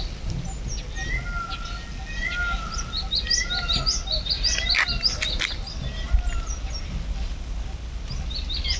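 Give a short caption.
Several birds calling in open country: rapid, high chirps throughout.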